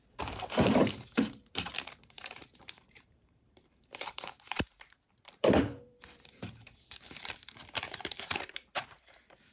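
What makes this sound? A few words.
card pack wrapper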